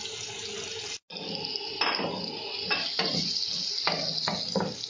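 Sliced onions sizzling in hot oil in a karahi, stirred with a wooden spatula that scrapes and knocks against the pan several times. The sound breaks off briefly about a second in, then the sizzling hiss runs on steadily.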